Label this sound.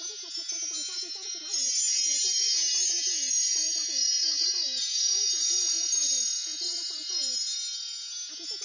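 wind chime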